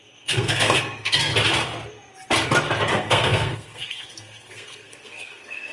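Water poured in three rushes of about a second each, the last stopping about three and a half seconds in.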